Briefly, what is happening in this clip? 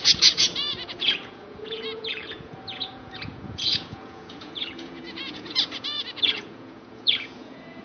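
Zebra finches calling.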